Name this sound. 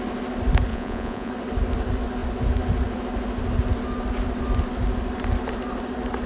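hum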